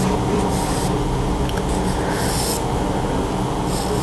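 Graphite pencil sketching on watercolour paper: a few short, faint strokes of the lead across the sheet as cloud shapes are marked out.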